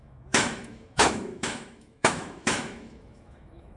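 Five 9mm pistol shots fired at an uneven pace about half a second apart, each a sharp crack with a short ringing tail. They stop about three seconds in.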